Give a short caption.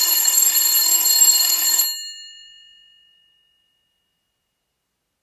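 Old-style desk telephone's bell ringing.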